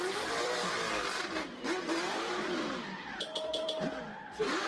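A drifting car's engine revving up and down over and over as it slides, with tyres screeching.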